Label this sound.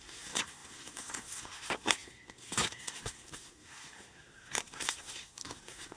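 paper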